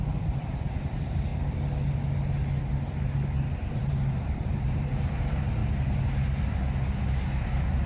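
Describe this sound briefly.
Motor grader's diesel engine running steadily as the grader drives closer.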